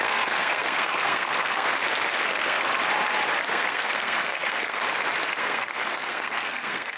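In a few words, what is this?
applause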